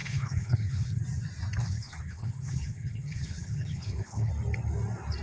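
Small birds chirping in short, scattered notes over a steady low rumble and a faint steady high hiss.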